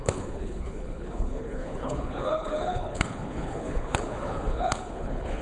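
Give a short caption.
Boxing-hall crowd murmuring and shouting, with sharp slaps and thuds of gloved punches landing at irregular intervals.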